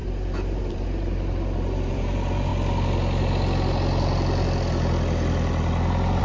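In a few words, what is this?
backhoe engine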